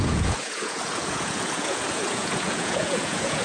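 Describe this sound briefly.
Shallow rocky stream running over stones: a steady hiss of flowing water.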